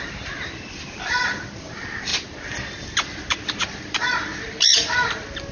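Sun conure giving a series of short, harsh squawks, the loudest and sharpest about four and a half seconds in, with light clicks in between.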